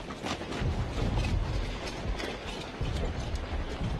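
Horses' hooves on a dirt road as several riders come up at a walk: irregular soft thuds and clicks over a low rumble.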